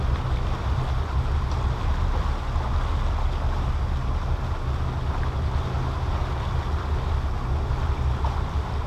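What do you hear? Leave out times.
Boat engine running steadily underway, with water noise and wind buffeting the microphone.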